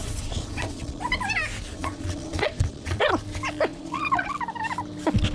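A dog whining in several short, wavering cries, over a steady low hum, with a few sharp clicks or knocks.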